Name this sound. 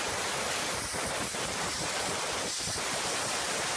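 plasma cutter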